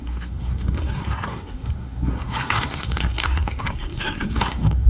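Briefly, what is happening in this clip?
Paper and clear plastic sticker sheets rustling and crinkling as a sticker book is leafed through and its stickers handled, in many small crackles.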